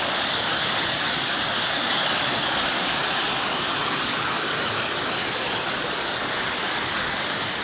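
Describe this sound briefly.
Shallow stream rushing over boulders in small cascades: a steady, even rush of water.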